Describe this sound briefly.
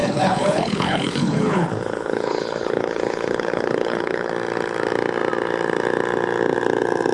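A radio-controlled aerobatic airplane's engine and propeller, in flight. Its pitch rises and falls over and over as the throttle changes through the manoeuvres.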